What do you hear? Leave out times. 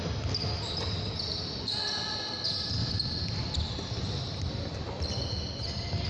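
Basketballs being dribbled on a hardwood gym floor, steady repeated bounces, with short high sneaker squeaks and voices in the background.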